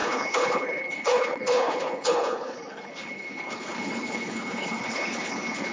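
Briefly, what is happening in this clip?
Large horizontal band sawmill running with a steady hum and a thin high whine.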